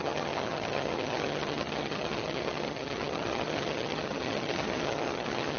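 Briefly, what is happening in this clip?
Steady rush of wind over a helmet-mounted camera at road speed, mixed with the running of a BMW F800GS motorcycle's parallel-twin engine at a constant cruise.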